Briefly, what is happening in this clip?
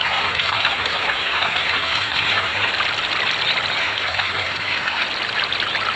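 Small garden pond waterfall splashing steadily as water spills over a ledge into the pond below, with a low hum coming and going.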